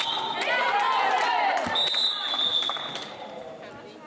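Indoor handball play: sneakers squeaking on the hall floor and the ball thudding, then a referee's whistle blows once for about a second, roughly halfway through, and play stops.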